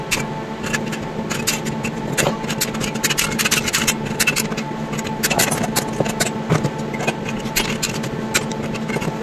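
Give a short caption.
Small metal clicks and taps of a cast metal model tank's parts being handled and worked with pliers, over a steady low hum.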